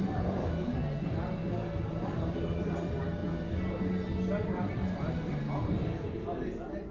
Zürich West, Schweiz - Big Ben Pub Westside
Big Ben Pub Westside, Hardstr. 234, 8005 Zürich
Zürich, Switzerland, 30 December 2014